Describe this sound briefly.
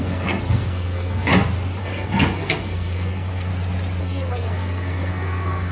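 An engine running steadily out of sight, a low hum at one pitch.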